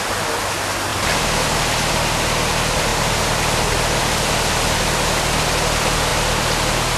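A domestic duck quacking. About one and a half seconds in, the sound gives way to a narrowboat's engine running steadily with a low hum.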